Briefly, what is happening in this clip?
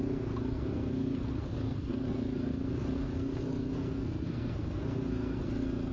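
Kawasaki KLE500 adventure motorcycle's engine running on a dirt trail, its note wavering with the throttle.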